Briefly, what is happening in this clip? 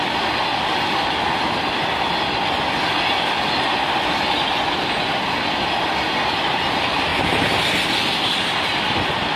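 Freight train of loaded BTPN petrol tank wagons rolling past, its steel wheels making a loud, steady running noise on the rails.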